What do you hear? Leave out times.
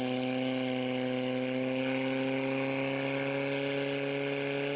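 A portable fire pump's engine running hard and steady.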